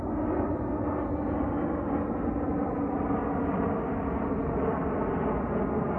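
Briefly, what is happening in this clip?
A small jet with tail-mounted engines flies overhead. Its turbofans make a steady rumble that grows louder, with a whine that slowly falls in pitch as it passes.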